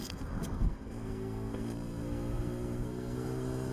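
Road and wind noise with a single thump just under a second in, then a vehicle engine holding a steady, even pitch.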